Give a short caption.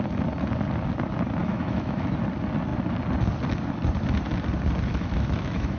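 Fireworks display going off.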